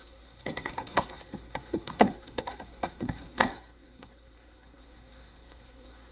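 An irregular run of light clicks and knocks, kitchen items being handled, lasting about three seconds; the loudest knocks come near the end of the run, and it is quiet after.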